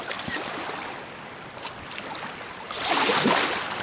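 Small waves lapping on a pebble shore, with one louder wash about three seconds in and faint scattered clicks.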